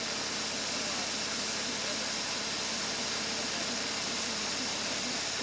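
Live-steam scale locomotive hissing steam steadily and evenly.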